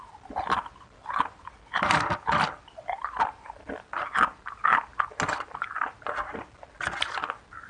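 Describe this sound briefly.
Hard ice cubes made of tap water being bitten and chewed.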